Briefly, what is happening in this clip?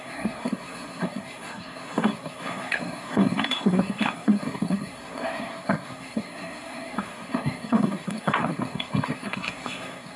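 Irregular metal clicks, knocks and rattles of a masonry pilot drill bit being fitted into a diamond core bit on a DeWalt DW580EK core drill, with the drill switched off.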